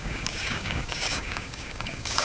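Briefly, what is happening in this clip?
Fishing rod and line being handled close to the microphone: irregular scratchy rustles and scrapes.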